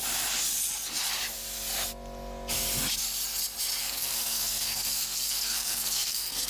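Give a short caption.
Compressed-air blow gun blasting a loud, hissing stream of air over a mower engine to clear out dirt and grime.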